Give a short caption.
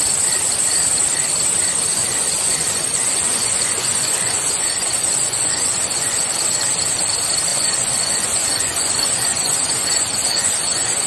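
Singing insects in a steady chorus: one unbroken, high-pitched buzz, with a fainter pulsing trill beneath it.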